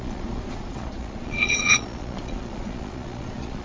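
A single light metallic clink that rings briefly about one and a half seconds in, over soft handling noise: small metal parts of the dimple jig being handled as its screws are taken out.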